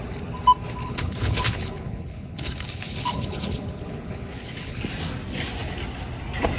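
Supermarket checkout scanner beeping as items are rung up, a few short beeps with the loudest about half a second in, among the rustle and clatter of groceries and bags being handled.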